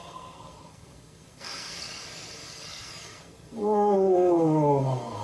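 A woman breathes in audibly, a breathy rush lasting nearly two seconds, then lets out a long voiced sigh about three and a half seconds in that slides steadily down in pitch and fades out, as she holds a standing yoga backbend.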